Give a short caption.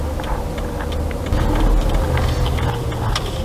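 Inside a car's cabin.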